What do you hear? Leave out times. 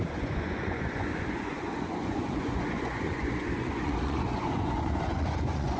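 Wind buffeting the microphone.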